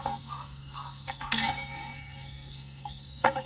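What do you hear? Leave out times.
Steady, high-pitched chorus of summer insects with a few short bird chirps over a low steady hum, changing level abruptly a few times.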